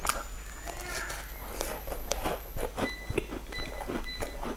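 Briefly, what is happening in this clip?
Close-miked biting and chewing of sesame-crusted round pastries with a soft creamy filling. Many small, crisp, irregular crunches follow one another quickly throughout.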